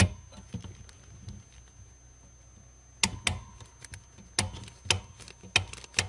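A series of sharp clicks and knocks, about nine of them, several in quick pairs, over a faint steady low hum.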